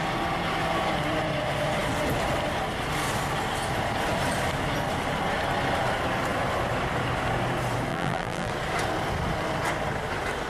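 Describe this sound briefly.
Vehicle engine and road noise heard on board a vehicle driving a rough dirt hill road: the engine runs steadily under load, its pitch wandering up and down as the speed changes, with frequent knocks and rattles from the rough surface.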